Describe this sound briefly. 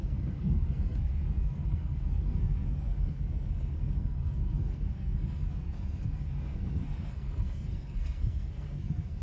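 Steady low rumble of a car driving on a wet road, heard from inside the cabin: engine and road noise with a faint tyre hiss.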